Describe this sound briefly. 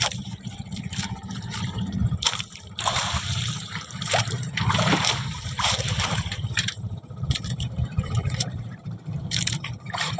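Water splashing and trickling around a small fishing boat, with irregular knocks and clatters.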